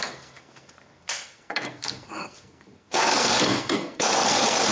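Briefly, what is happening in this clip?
Pneumatic impact wrench hammering in three bursts.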